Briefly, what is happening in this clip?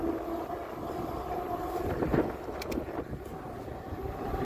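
RadPower RadRover 6 Plus fat-tire electric bike riding at speed on pavement: a steady whine from the hub motor and tyres over a low rumble of wind on the phone's microphone.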